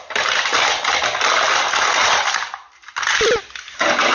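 Thin plastic cups crackling and crumpling under a person's weight on a plank, in two loud bursts of dense crackling with a short break about three seconds in.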